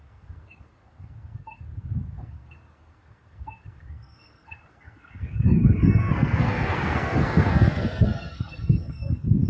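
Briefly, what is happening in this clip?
Street traffic passing through a city intersection.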